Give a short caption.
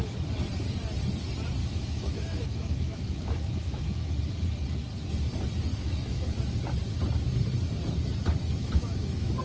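Narrow-gauge railway carriage running along the line: a steady rumble and rattle of the coach and its wheels on the rails, with small clicks and knocks throughout.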